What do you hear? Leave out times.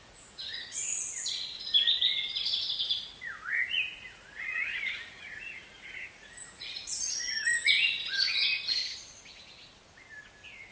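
Birdsong.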